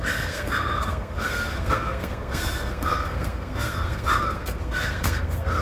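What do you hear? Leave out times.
A person breathing hard during a workout.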